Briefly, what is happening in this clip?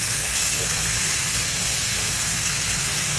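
Whole shrimp and garlic frying in a nonstick wok with a steady sizzle.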